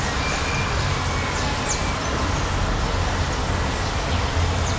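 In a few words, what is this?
background noise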